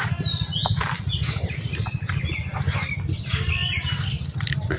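Small birds chirping and whistling faintly, many short calls including several quick falling whistles, over a low steady hum.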